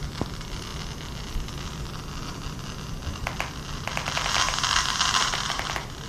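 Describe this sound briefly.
FM radio static from a Dizo Star 300 feature phone's loudspeaker while it searches for stations.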